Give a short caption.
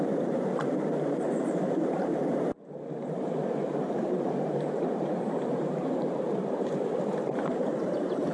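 Shallow stream running over stones close by, a steady rushing with small splashes and clicks scattered through it.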